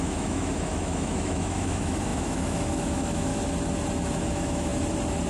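Komatsu hydraulic excavator's diesel engine running steadily under load as the machine lifts a heavy genset hung by a chain from its bucket, with a thin steady whine that grows stronger about halfway through.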